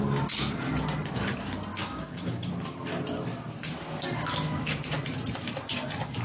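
Bare hands mixing and pressing biryani rice in a steel plate: a run of small wet clicks and scrapes, with one sharper click about half a second in.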